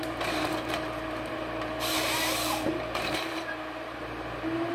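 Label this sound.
forestry harvester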